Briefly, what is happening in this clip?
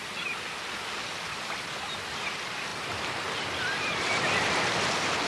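Recorded ocean surf.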